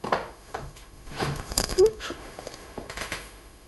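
Irregular clicks and knocks of a person moving about a small room and sitting down on a bench, the loudest cluster just before two seconds in, with a brief sound of voice around two seconds.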